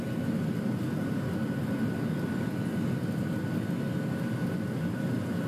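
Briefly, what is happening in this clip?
Boeing 737-700's CFM56-7B jet engines, heard from inside the cabin, spooling up to takeoff thrust.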